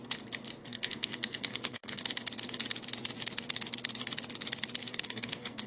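Plastic toy figure's ratchet mechanism being worked by hand: rapid, even clicking, about ten clicks a second, with a brief break about one and a half seconds in.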